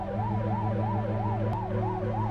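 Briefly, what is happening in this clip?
Fire engine siren in a fast yelp.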